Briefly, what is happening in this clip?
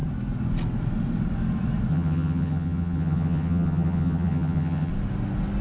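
Car cabin noise while driving: a steady low engine and road rumble, with the engine note rising and falling several times as the car speeds up and slows.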